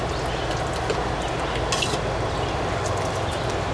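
Hands rubbing and pressing marinated raw chicken on a plastic tray: soft wet rubbing with one brief sharp squelch about two seconds in, over a steady low background hum.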